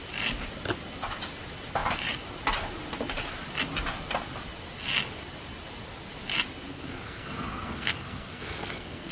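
Yellow garden slugs (Limax flavus) rasping at an old pasta packet with their radulas as they feed. The sound is a string of short, irregular scraping crunches, over a dozen, against a steady hiss.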